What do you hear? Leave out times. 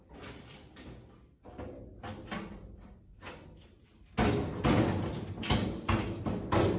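A loose sheet-metal replacement cowl side panel handled and pressed against a 1928 Model A's steel cowl: scattered clanks and metallic rattling.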